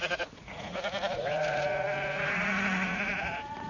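A flock of sheep bleating, several calls overlapping, some with a quavering wobble, and one longer, steadier bleat starting near the end.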